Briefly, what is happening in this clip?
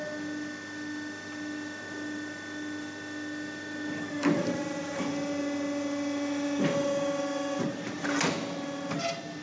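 CNC tube-bending machine working through a bend cycle on a steel tube: a steady hum from its drive, with sharp knocks and clanks as the clamps and bend die move.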